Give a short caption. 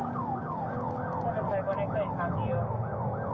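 Police siren in fast yelp mode.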